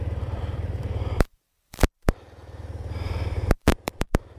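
Motorcycle engine idling with a steady low pulsing rumble, which drops out briefly about one and a half seconds in. Sharp clicks and knocks come several times, bunched near the end.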